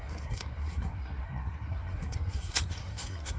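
Metal tweezers working dried leaves out of a succulent rosette: a few light, sharp clicks and scrapes, the clearest about two and a half seconds in, over a steady low rumble.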